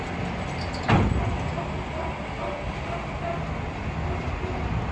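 Heavy diesel truck hauling an excavator on a flatbed trailer, driving slowly up a steel ferry loading ramp with a steady low engine rumble. There is one loud bang about a second in.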